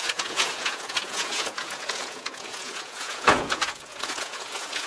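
Protective plastic film and paper in a new tractor's cab crackling and rustling with movement, in dense irregular crackles, with a single thump about three and a half seconds in.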